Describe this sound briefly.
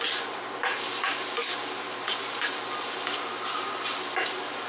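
Metal spatula scraping and knocking against a stainless steel frying pan while eggs scrambled with potatoes, onions and bacon fry in it, over a steady sizzle.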